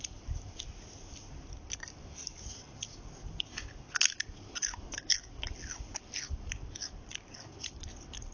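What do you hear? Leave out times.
A child biting and chewing crunchy Terengganu fish crackers (keropok ikan) close to the microphone: a run of small crisp crunches throughout.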